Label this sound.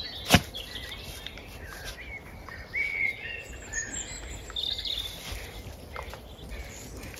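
bird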